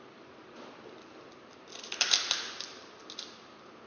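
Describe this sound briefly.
Crunching bites into a giant kerupuk, an Indonesian fried cracker.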